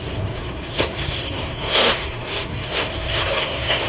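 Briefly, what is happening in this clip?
Eating noises of two people having instant noodles: irregular soft clicks and scrapes of utensils on plates and rustling of a plastic bag, a few of them sharper than the rest.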